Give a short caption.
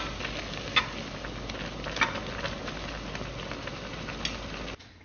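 Instant noodles bubbling in a pot, with light clicks of metal tongs.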